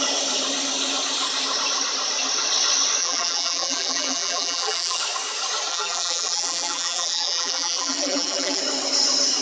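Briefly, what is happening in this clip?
Compressed-air blow gun hissing steadily, blowing the metal chips down into the cylinder bore while it is being cut. Under it, the Van Norman 777S boring bar runs with a steady hum.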